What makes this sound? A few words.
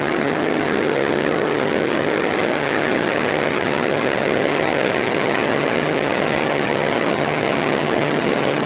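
wind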